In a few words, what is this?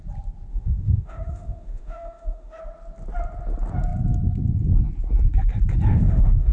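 dog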